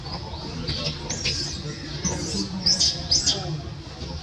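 Baby macaque crying in a series of short, high-pitched squeals, starting about a second in and coming in quick groups of two or three.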